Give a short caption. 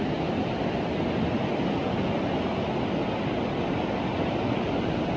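Steady rush of a river flowing nearby, an even, unchanging water noise.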